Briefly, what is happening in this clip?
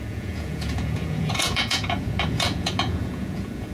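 Metal hand tools clinking and clicking on metal, in three short bunches of sharp clicks.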